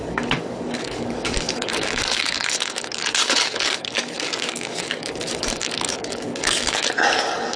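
Shiny foil wrapper of a 2011 Topps Series 2 baseball card pack being torn open and crinkled by hand. A few sharp crackles come about half a second in, then dense crinkling until about seven and a half seconds in.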